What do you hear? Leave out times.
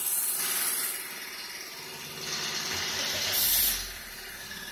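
Nissan Almera N16's 1.8-litre QG18 four-cylinder petrol engine running.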